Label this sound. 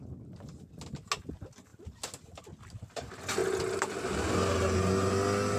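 boat engine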